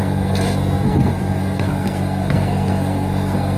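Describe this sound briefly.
A steady low machine hum of several droning tones.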